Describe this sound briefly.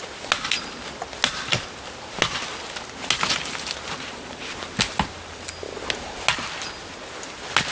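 A hatchet chopping through branches.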